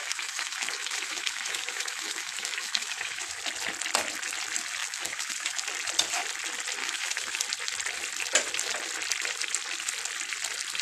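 A pot of thin curry simmering on the stove: a steady hiss of bubbling and sizzling with many small crackles, and a few sharper pops or clicks.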